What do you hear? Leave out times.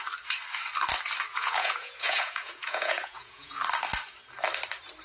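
Slate pencils being bitten and chewed: a continuous run of crisp, gritty crunches with sharp snaps as pieces break between the teeth.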